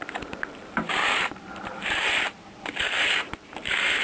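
Hand sanding: the edge of a five-ply wooden fingerboard blank is pushed back and forth along a sheet of sandpaper laid flat, in three strokes about a second apart, to bring the blank down to width. A few light handling clicks come in the first second.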